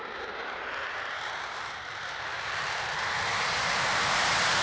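F-22 Raptor's twin Pratt & Whitney F119 jet engines at full afterburner on a takeoff roll and lift-off. The jet noise grows louder and more hissing as the aircraft draws near, reaching its loudest near the end.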